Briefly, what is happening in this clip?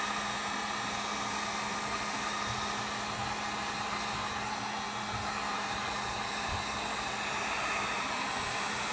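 Handheld Wagner heat gun running steadily: a constant blowing hiss with a low hum underneath.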